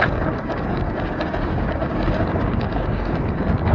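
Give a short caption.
Steady rolling and wind noise of a bicycle ride.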